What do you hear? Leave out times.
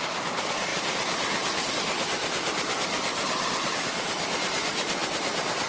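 Kaman K-1200 K-MAX helicopter's intermeshing twin rotors in flight, a rapid, dense blade chop at steady power, with a thin steady high whine over it.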